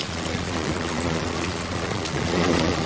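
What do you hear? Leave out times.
Steady heavy rainfall with low rumbles of thunder that swell and fade.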